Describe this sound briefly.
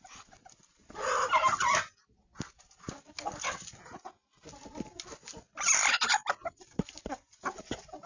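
Domestic chickens clucking intermittently in a flock, with light scattered clicks.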